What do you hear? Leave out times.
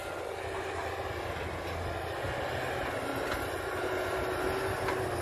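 Cat 320BL excavator's diesel engine and hydraulics working: the engine note rises and falls as it takes load, with a few sharp clunks.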